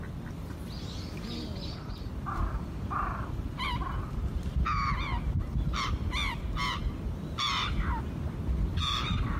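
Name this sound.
birds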